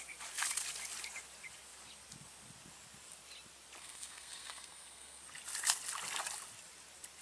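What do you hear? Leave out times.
A small snakehead hooked on a soft frog lure splashing and thrashing at the water's surface as it is reeled in: a few short splashes.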